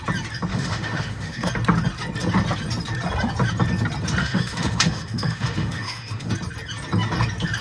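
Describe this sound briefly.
Team of Percheron draft horses pulling a wagon at a walk: hooves clopping on the grass-and-dirt track, harness and trace chains clinking, and the wagon rumbling along behind.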